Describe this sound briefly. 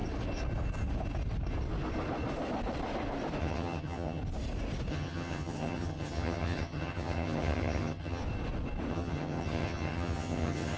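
A long train's cars roll past close by with loud, steady wheel-on-rail clatter, under the steady ringing of the grade-crossing bell.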